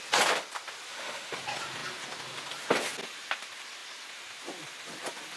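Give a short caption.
Irregular knocks, scrapes and clatter of old plastic and fibreglass jet ski hull parts being dragged and handled.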